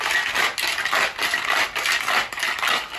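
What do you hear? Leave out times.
Metal cocktail shaker being shaken hard.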